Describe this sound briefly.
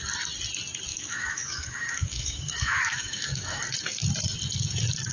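Oil sizzling and crackling in a tiny clay pot as pieces of fish deep-fry over a small wood fire.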